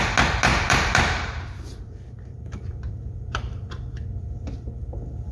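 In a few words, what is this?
hammer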